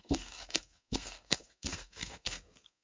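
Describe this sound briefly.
Utility knife blade cutting through the glued seam and foam midsole of a Nike Kyrie 1 basketball shoe: a fast run of short, scratchy cutting strokes.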